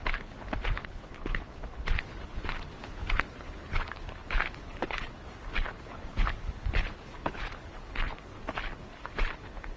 Drammen, Norway, a walk on a mountain
with unfiltered winds:)
13 August 2013